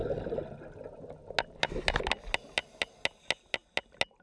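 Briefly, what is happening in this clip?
Underwater scuba diving sounds.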